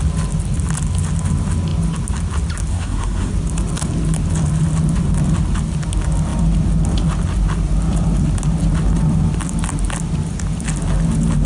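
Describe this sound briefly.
Dutch rabbit chewing a head of broccoli: a fast, faint run of crisp crunching clicks from its teeth, with a steady low hum underneath.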